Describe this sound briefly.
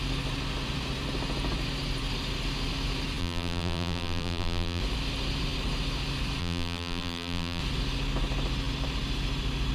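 Helicopter engine and main rotor heard from inside the cabin in cruising flight: a steady, loud low drone with an even hiss over it.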